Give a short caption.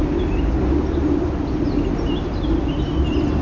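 Small birds chirping and singing in short high phrases over a steady low drone of distant machinery.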